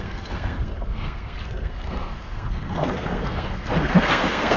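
Wind buffeting the microphone and water moving around the boat hull, a steady low rumble under a hiss, swelling into a louder rush about four seconds in.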